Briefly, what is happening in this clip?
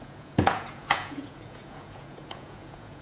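Plastic clatter of a plastic spoon, lid and container being handled while scooping salt.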